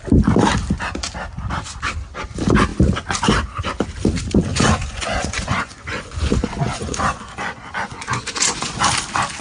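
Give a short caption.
Rottweiler panting as it mouths and shoves a bowling ball over gravel and stones, with irregular knocks and scrapes of the ball against the rocks and a few heavier thuds.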